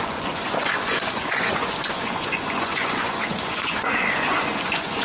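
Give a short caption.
A person eating spicy hot pot.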